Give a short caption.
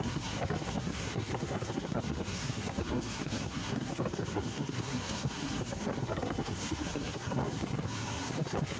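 Train running at speed, heard from a passenger coach at an open window.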